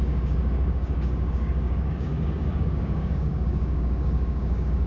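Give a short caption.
Interior of an articulated city bus standing in traffic: a steady low engine rumble at idle.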